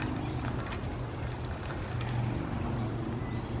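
A steady low hum with a few faint clicks as a cable bike lock is worked loose at an e-bike's rear wheel.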